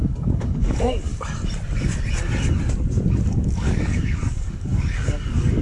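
Steady wind rumble on the microphone aboard a small boat on choppy water, with indistinct voices of people talking now and then.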